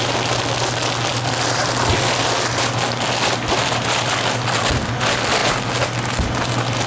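Sealed plastic mushroom grow bag being shaken and kneaded, the grain spawn and soy hull–hardwood substrate inside rustling and crinkling against the plastic as the chunks are broken up and the spawn mixed through. Under it, the steady low hum of the HEPA flow hood's fan.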